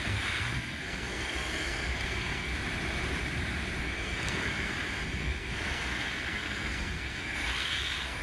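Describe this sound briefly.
Loud, steady rush of wind over a body-mounted camera during a fast wingsuit-style flight, with a low rumble of buffeting beneath and two brief dropouts.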